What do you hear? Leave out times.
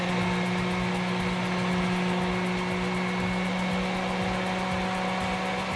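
Moulinex Odacio 3 food processor running at a steady speed, its mini chopper bowl grinding mint, garlic and chillies with water into chutney: an even motor hum and whine.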